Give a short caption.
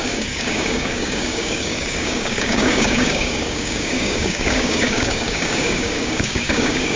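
Ibis Ripley 29er mountain bike riding fast down a rough dirt trail: steady tyre and wind noise broken by frequent knocks and rattles over roots and rocks, with a steady high buzz running through it.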